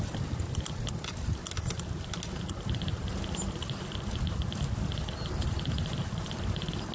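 Bicycle riding on a concrete path: a steady low rumble of wind and tyres, with scattered sharp clicks and rattles and short bursts of fast, light ticking.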